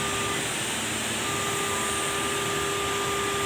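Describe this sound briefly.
CNC router spindle whining steadily as the bit engraves a blue-faced board, with the hiss of cutting over it.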